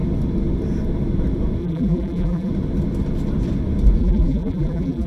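Airliner cabin noise while taxiing: a steady low rumble of the jet engines and airframe, with a short low thump about four seconds in.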